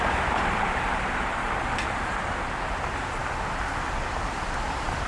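Steady downtown street ambience: a continuous hum of traffic with a low rumble underneath and no single clear event.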